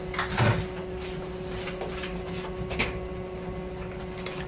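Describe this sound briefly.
Condiment dispenser bottles being handled and set down on a tiled surface: scattered clinks, knocks and clicks, some in quick clusters, with quiet gaps between.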